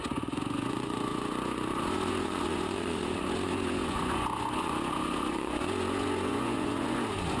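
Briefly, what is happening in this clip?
Off-road enduro motorcycle engine heard close up while riding a trail.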